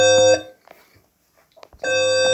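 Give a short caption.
A Code-3 temporal fire alarm evacuation tone at 520 Hz.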